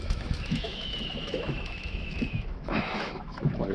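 Wind and sea noise on an open boat, a steady low rush. About a second in, a thin high whine starts and falls slightly in pitch over about two seconds. A short rush of noise follows near the end.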